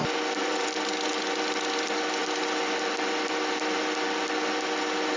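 A diamond-painting pen picking up rhinestones from a plastic tray and pressing them onto a sticky canvas: light, sharp clicks, about two or three a second, over a faint steady hum.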